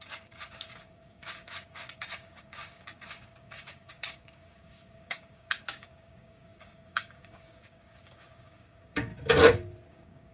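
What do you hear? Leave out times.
Small plastic-and-metal handling clicks and scrapes as a 1-inch PVC conduit male connector is seated in a meter base's bottom knockout and its lock nut is tightened on from inside the box.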